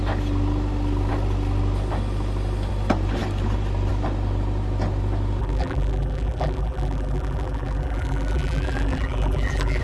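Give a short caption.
Heavy diesel engine running steadily at work, with scattered sharp knocks and clanks.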